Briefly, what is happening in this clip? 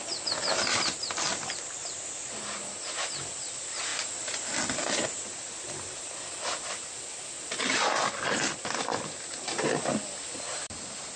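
Irregular clusters of knocks and scrapes from manual building work with tools and materials, coming in short bouts, over a steady high-pitched hiss.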